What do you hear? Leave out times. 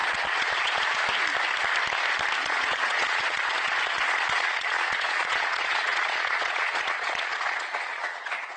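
Audience in an auditorium applauding, dense and steady.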